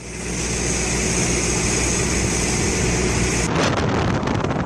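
Forklift engine running steadily. About three and a half seconds in it gives way to wind buffeting the microphone.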